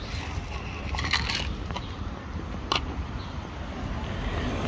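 Dry cat kibble poured from a plastic cup onto brick paving, a short rattling spill about a second in. A single sharp click follows near three seconds, over a steady low rumble.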